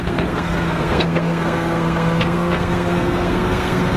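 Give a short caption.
Kawasaki ZX-10R's inline-four engine running at highway speed, heard from the rider's seat under wind noise on the microphone.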